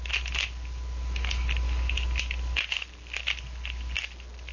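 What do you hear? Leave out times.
A Rubik's Cube being turned fast during a speedsolve: quick runs of plastic clicks and clacks as the layers snap round, broken by short pauses between runs.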